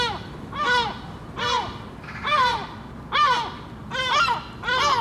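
Several unseen birds giving repeated alarm calls while mobbing a perched Harris's hawk: short calls that rise and fall in pitch, more than one a second, some overlapping.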